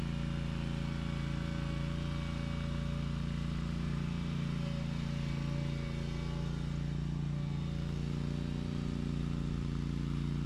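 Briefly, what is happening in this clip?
Small engine of a piece of lawn-care equipment running steadily at a constant speed, an even drone with no revving or stops.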